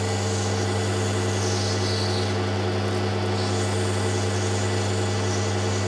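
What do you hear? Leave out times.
Lapidary grinding machine running with a steady electric-motor hum while a piece of opal potch is ground on its wet wheel for shaping. A grinding hiss rises and falls as the stone is worked against the wheel.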